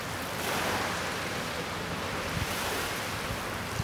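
Choppy seawater washing and lapping, in a steady rush that swells a few times, with wind buffeting the microphone.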